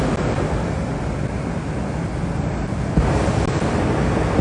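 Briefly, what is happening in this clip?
Hot air balloon's propane burner firing, a loud steady rushing noise.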